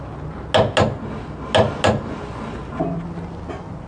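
Torque wrench clicking as it reaches its set torque of about 135 ft-lb on the 3/4-inch radius rod bolts: two pairs of sharp clicks, each pair about a quarter second apart.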